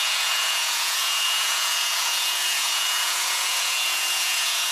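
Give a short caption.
Electric sheep shears running steadily as they cut through a sheep's fleece, with a constant high whine over the noise of the motor and cutter.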